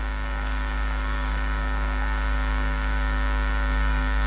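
Steady electrical mains hum with a buzz of many even overtones, from the commentary microphone's sound system, heard in a gap in the commentary.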